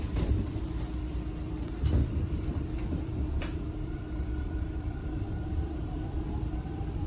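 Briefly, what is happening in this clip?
Interior of a Toronto subway car standing at a station: a steady low rumble and hum from the train.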